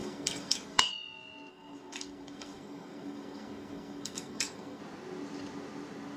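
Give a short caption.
Metal clinks of a garlic press and knife against a stainless-steel mixing bowl as pressed garlic is scraped off.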